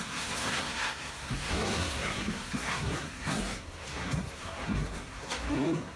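Fabric rustling and scuffing of a travel backpack being swung onto the back and carried, with irregular soft thuds of handling and footsteps.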